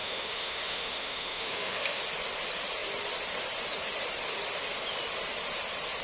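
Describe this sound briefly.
Steady, high-pitched insect chorus that holds unbroken throughout, over a fainter even hiss.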